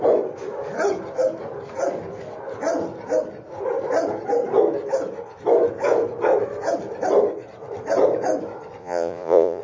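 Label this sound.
dog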